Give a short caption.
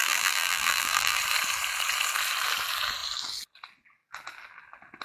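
Smallmouth bass fillets frying in a pan over a small wood fire.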